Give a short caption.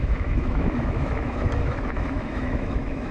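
Wind buffeting the microphone of a camera on a Santa Cruz Hightower mountain bike as it rolls down a dirt trail, over a steady rumble from the tyres.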